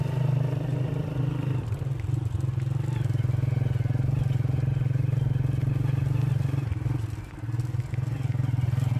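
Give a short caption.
A motor vehicle's engine running steadily while driving along a dirt road.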